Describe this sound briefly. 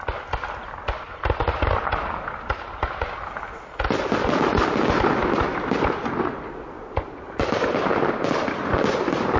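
Aerial fireworks barrage: many shells launching and bursting in quick succession, making a dense, continuous crackle of bangs. It comes in several waves that each start abruptly, growing louder and denser as it goes.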